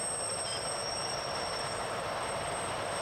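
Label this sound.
freight train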